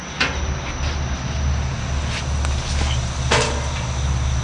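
Rummaging in a backpack to pull out a laptop: rustling and a few sharp knocks, the loudest just under three and a half seconds in, over a steady low rumble.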